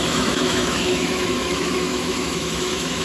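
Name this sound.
rushing noise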